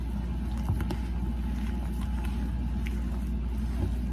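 Hands mixing and kneading corn masa dough in a bowl: soft squishing and patting with a few light clicks, over a steady low hum.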